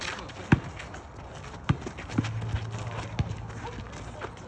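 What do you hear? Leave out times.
A basketball bouncing on an outdoor asphalt court: sharp single bounces at uneven intervals.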